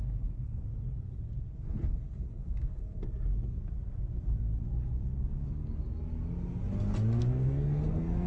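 Mazda RX-8's two-rotor rotary engine heard from inside the cabin, running smoothly at low speed, then pulling harder about six and a half seconds in with its note rising, and easing off near the end. It sounds better to the owner after the air-injection pump was replaced to cure a cold-start misfire.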